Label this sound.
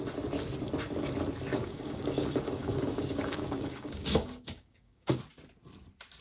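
boiling water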